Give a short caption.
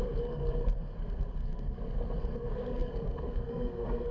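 Riding noise of a cyclocross bike rolling along a paved path, picked up by a handlebar-front camera: a steady low rumble of tyres and wind, with a hum that wavers slightly in pitch and occasional small rattles and clicks.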